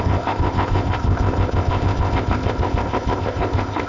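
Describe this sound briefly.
Royal Enfield Classic 350 Twinspark single-cylinder engine idling with a loud, quick, even clatter, before its engine rebuild. The noise is described as a 'khatar-pitar' rattle, like someone playing tabla inside the engine.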